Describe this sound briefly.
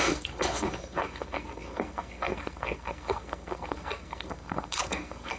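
Close-miked eating: a person chewing hamburger steak and kimchi.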